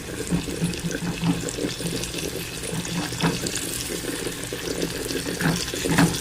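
Melted margarine sizzling and bubbling in a small saucepan over a gas flame, stirred with a silicone spatula that scrapes the pan now and then.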